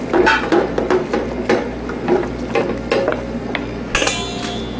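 A wooden spoon stirring and scraping caramelized onions in an aluminium sauté pan, with irregular knocks of the spoon against the pan. About three-quarters through there is a louder metallic scrape with a brief ring as the pan is tipped against a steel bowl.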